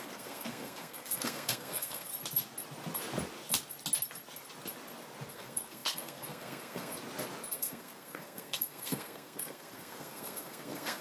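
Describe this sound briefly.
Two Siberian husky puppies play-fighting, scuffling and rustling against soft bedding, with occasional small whimpers.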